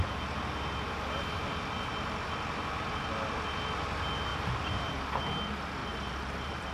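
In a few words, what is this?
reversing alarm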